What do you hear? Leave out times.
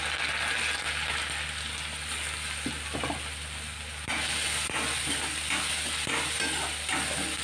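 Chopped onions going into hot oil in a metal kadai.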